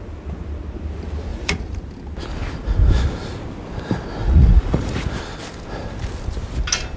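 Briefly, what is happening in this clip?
Irregular metal clanks and knocks as the steel bars and rails of a creep feeder frame are handled and shifted, with softer bumps between the sharper strikes.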